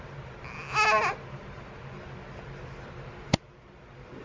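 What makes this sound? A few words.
baby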